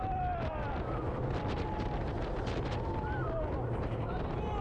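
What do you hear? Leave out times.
Roller coaster train running at speed, heard from a rider's seat: wind buffeting the microphone over the train's rumble on the track, with riders screaming and shouting throughout.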